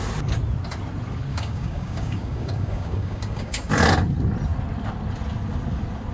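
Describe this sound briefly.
Boat engine running underway with a steady rush of wind and water.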